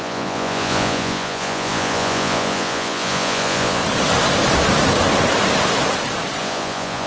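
Ocean surf washing ashore: a wave surges and builds over several seconds, then ebbs away, with a smaller swell near the end.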